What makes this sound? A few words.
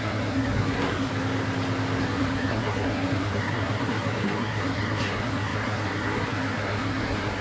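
machine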